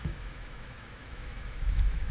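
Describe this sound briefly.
A few scattered computer keyboard clicks.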